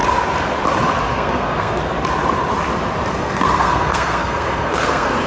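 A pickleball rally: a handful of sharp pops as paddles strike the hard plastic ball, the loudest a little past the middle, over a steady hall noise.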